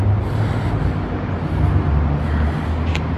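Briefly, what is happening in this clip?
Steady low rumble of road traffic.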